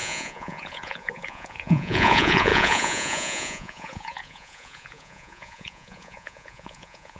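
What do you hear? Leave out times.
Scuba regulator exhaust.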